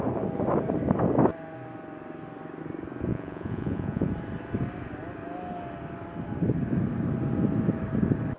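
Loud rustling with sharp crackles for about the first second and a half, then a steady engine drone with a held pitch that wavers briefly midway, cut off abruptly near the end.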